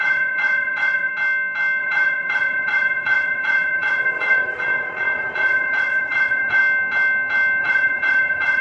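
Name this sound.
crossing bell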